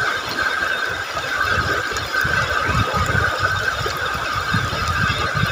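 Steady rush of a shallow river running over rocks, with uneven gusts of wind rumbling on the microphone.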